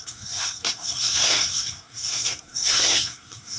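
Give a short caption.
Dry leaves being swept across dirt ground.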